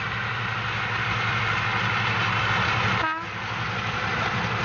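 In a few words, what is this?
diesel locomotive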